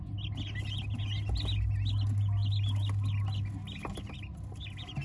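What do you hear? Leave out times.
A small flock of young white king quail peeping and chirping with many short, high calls.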